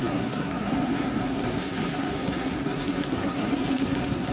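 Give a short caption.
Blackened crappie fillets frying in butter in a cast-iron skillet over a gas burner, with the burner running steadily underneath.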